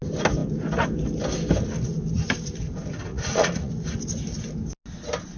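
Handling noise of a thin wire being pushed by gloved hand through a hole in a steel vehicle frame: faint scrapes and light clicks over a steady low background hum. The sound is cut out for a moment at the start and again about four and a half seconds in.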